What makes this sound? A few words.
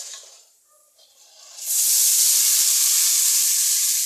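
sizzling pot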